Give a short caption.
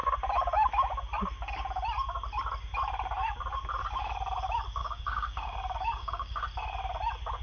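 Frogs calling in a dense chorus of short, rapidly repeated croaks, over a steady high-pitched buzz.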